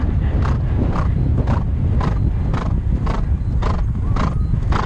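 A horse galloping across grass: a regular beat of hoofbeats and breathing about twice a second, over a steady wind rumble on the microphone.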